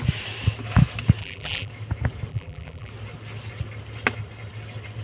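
A kitten chewing plain rice off a tiled floor: soft, irregular chewing clicks and smacks, one sharper click about four seconds in, over a steady low hum.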